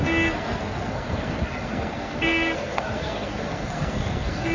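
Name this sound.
horn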